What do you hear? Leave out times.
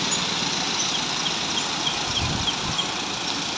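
Street ambience of road traffic: a steady hum of vehicles.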